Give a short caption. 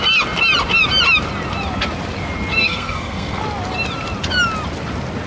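Birds calling.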